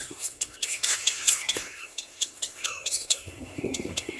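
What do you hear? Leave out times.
Little black cormorant nestlings calling at the nest.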